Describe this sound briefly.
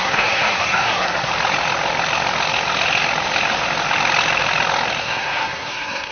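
Class 31 diesel locomotive working hard under power, heard from a coach window behind it: a steady heavy engine thrash with a whine climbing in pitch, growing louder.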